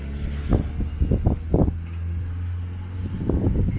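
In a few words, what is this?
car engine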